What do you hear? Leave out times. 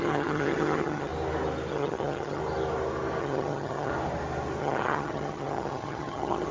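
Aircraft flying over.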